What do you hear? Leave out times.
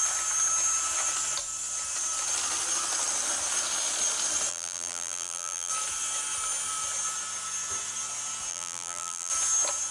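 KitchenAid Artisan stand mixer motor running steadily with a high whine, driving the slicer/shredder drum as cabbage is pushed through, with rough cutting noise that swells and fades.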